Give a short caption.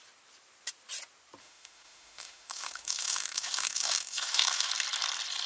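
A metal spoon scraping and clicking against a stainless steel tray while mixing flour and egg into batter, in short irregular strokes.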